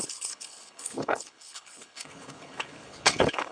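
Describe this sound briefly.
A steel trowel scraping and tapping on wet cement mortar in a wooden form: irregular scrapes with a few sharper clinks and knocks.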